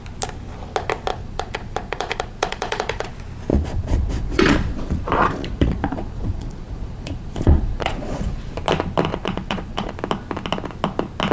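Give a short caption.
Long fingernails tapping and scratching on small cardboard card decks and their boxes.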